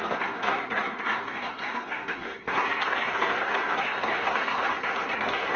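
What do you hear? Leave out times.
Audience applauding steadily.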